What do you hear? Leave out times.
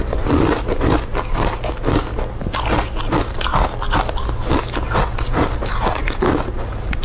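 Moulded pieces of frozen flavoured ice (refrozen buckwheat ice and frozen passion fruit ice) being bitten and chewed close to a clip-on microphone: a dense, continuous run of sharp cracking crunches.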